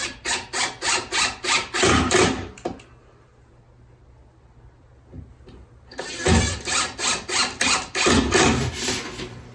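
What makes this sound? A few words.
drill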